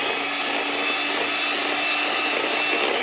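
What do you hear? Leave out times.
Electric hand mixer running steadily, its wire beaters churning through cream cheese filling in a stainless steel bowl. The motor's whine shifts a little in pitch a few times as the load changes.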